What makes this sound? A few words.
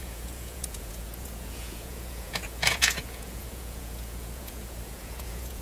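LEGO pieces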